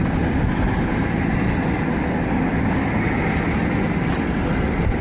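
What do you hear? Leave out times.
Steady low rumble of wind on the microphone.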